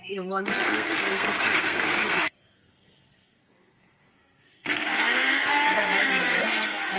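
Philips 750-watt mixer grinder's motor running at full noise as it grinds whole dried turmeric in the small steel jar. It runs for about two seconds, cuts off abruptly, and starts again a couple of seconds later.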